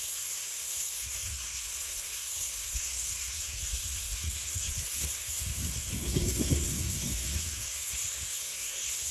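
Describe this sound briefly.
Irrigation sprinklers spraying water with a steady hiss.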